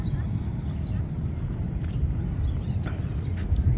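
Wind rumbling on the microphone, with faint distant voices and a few faint clicks in the second half.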